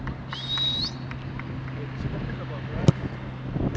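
A football kicked once: a single sharp thud about three seconds in, over quiet outdoor background. A short rising high-pitched chirp sounds about half a second in.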